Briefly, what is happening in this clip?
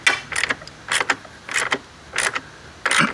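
Socket ratchet clicking in quick runs as the battery hold-down bolt is tightened.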